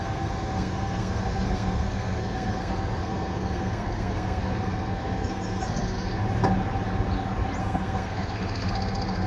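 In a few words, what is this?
truck engine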